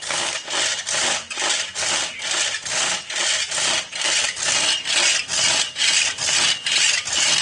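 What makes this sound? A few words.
hand saw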